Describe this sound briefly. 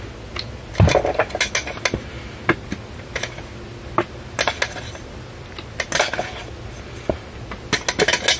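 Irregular clinks and knocks of hard objects being handled.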